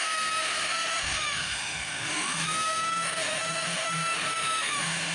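Handheld electric chainsaw carving into a wooden block: a steady high whine over a low hum, its pitch sagging as the blade bites into the wood, about one and a half seconds in and again near the end.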